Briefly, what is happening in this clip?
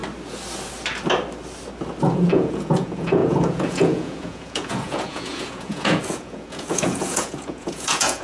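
Irregular clicks, knocks and rubbing from hands and tools working on the sheet-metal cabinet and parts of an electric furnace being taken apart.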